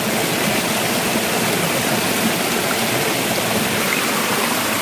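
Shallow stream running steadily down a small rock cascade, a constant rushing of water.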